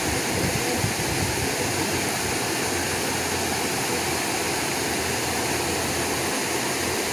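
Steady, even rush of river water, with no distinct splashes standing out.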